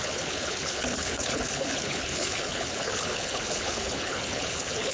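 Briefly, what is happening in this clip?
Creek water trickling and splashing steadily.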